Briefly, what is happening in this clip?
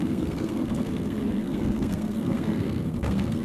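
Steady loud rumble of wind and road noise picked up by a camera on a moving e-bike, with a few faint sharp clicks.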